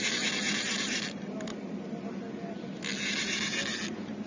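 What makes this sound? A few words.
fishing reel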